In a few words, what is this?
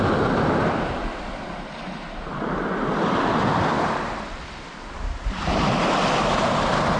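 sea waves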